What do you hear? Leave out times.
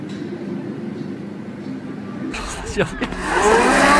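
Low steady background hum.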